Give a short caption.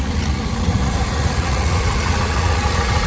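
Chevrolet 2.5L Ecotec inline-four idling steadily, heard from over the open engine bay.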